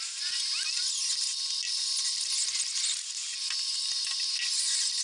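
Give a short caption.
A hand-held drill boring a hole through a steel plate, the twist bit cutting with a high grinding squeal and a few sharp clicks.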